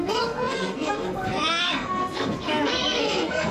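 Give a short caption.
Young children chattering and calling out in high voices, several talking over one another.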